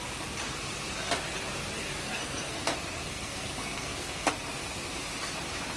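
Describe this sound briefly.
Automatic 18-head rotary bottle washing machine running.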